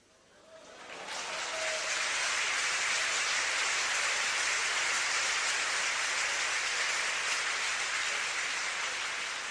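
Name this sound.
applause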